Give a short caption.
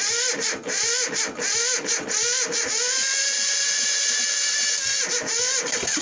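Yanmar diesel engine being cranked by its electric starter, the starter whine rising and falling with each compression stroke.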